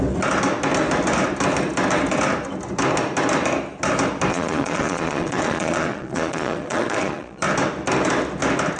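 Wooden model of a hemp-beating mill's stamping works running. Cams on the turning shaft lift the wooden stampers, which drop back in a steady run of rapid, overlapping wooden knocks.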